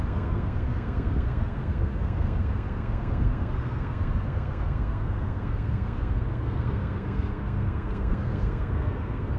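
Steady low rumble and hiss of wind on the microphone, with a faint low hum underneath and no distinct events.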